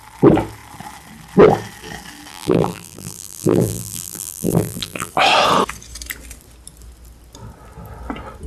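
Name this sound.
pouring drink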